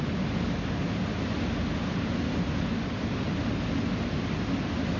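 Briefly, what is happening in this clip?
A passenger ferry's engine droning steadily at the stern, with its propeller wake churning and wind buffeting the microphone.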